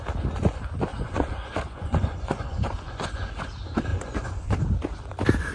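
A runner's footsteps on a dirt and grass woodland path: faint, even footfalls a little under three a second, at an easy running pace.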